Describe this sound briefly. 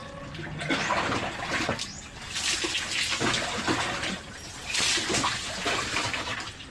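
Water scooped from a tub and splashed and poured over a body during a bucket bath, running off onto a wet floor in uneven splashes.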